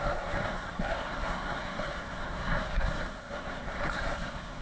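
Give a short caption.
Mountain bike rolling along a wet, muddy farm track: a steady rush of tyre noise on wet gravel and mud, with scattered clicks and knocks from the bike over bumps in the later part.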